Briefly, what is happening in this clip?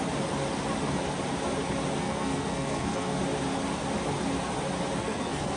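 Rain falling steadily, an even hiss, with a faint low hum underneath.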